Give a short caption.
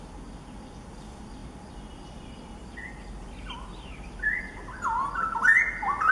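Straw-headed bulbul singing.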